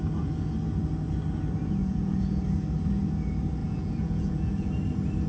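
Steady air-conditioning and ventilation hum inside a Boeing 717's passenger cabin at the gate, before engine start: a constant low hum with a couple of steady tones in it.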